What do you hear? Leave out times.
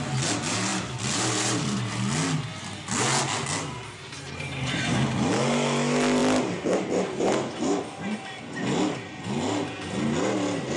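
Race vehicle's engine revving up and down over and over as it runs a dirt track with jumps.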